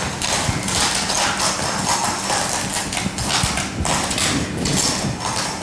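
Metal palette knife scraping and pressing a crunchy coating of tempered chocolate, rice bubbles and chopped caramelized almonds over the base of a pastry tart shell, in a run of short strokes a few times a second.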